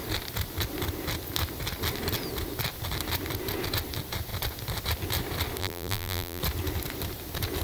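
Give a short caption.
Hook of a fishing lure being sharpened with a small hand-held hook sharpener.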